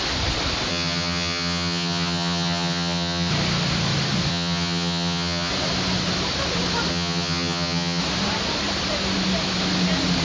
Soundscapes > Urban
051 DMBPARK FOUNTAIN PEOPLE MOTORCYCLE CONSTRUCTION-MACHINE
Sounds recorded between Jardim Botânico and Convento de São Francisco (Coimbra, Portugal, 2018). Recorded with Zoom H4n mk1, using either built-in mics, Røde shotgun (I forgot which model...) and different hydrophones built by Henrique Fernandes from Sonoscopia.
construction, fountain, machine, motorcyle, people